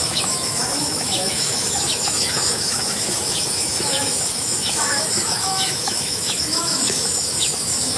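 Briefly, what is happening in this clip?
Steady, high-pitched chirring chorus of insects such as crickets, pulsing without a break, with a few sharp clicks and a couple of faint short animal calls.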